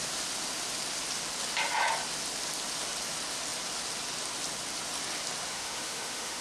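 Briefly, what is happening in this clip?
Ground beef, corn and pepper filling sizzling steadily in a skillet over a gas flame.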